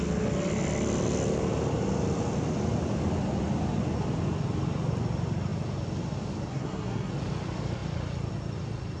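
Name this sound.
engine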